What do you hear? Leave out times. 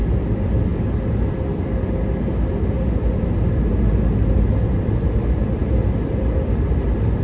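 Ryko automatic car wash heard from inside the car: water spray and wash machinery running steadily.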